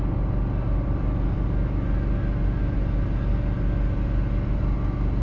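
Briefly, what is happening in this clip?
Diesel engine of a Peterbilt semi truck idling steadily.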